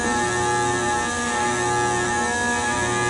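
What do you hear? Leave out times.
Steady, electric-sounding droning hum made of several held tones.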